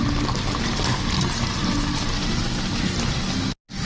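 Hot brown-sugar caramel syrup sizzling in a nonstick pot as cooked rice is tipped into it, with a few light clicks. The sound breaks off briefly near the end, then a wooden spoon starts stirring the rice through the sizzling syrup.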